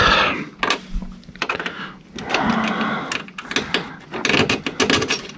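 Handling noise from assembling the frame of an Elegoo Neptune 3 MAX 3D printer: scattered clicks, knocks and scrapes as the gantry and its screws are worked into line, busiest in the second half. A man's drawn-out vocal note trails off at the very start.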